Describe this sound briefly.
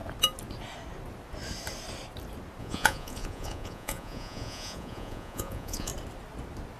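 Close-miked chewing and slurping of instant noodles in spicy soup, with sharp little clicks now and then.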